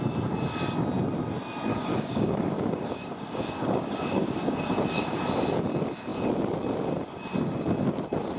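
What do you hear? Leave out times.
Aero L-39 Albatros jet trainers' turbofan engines running on the ground at low taxi power: a steady loud rush with a faint high turbine whine that wavers in pitch.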